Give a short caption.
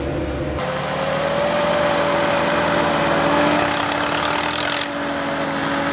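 GAZ-66 4x4 truck's engine running under load as it drives off-road, its pitch rising and falling with the throttle.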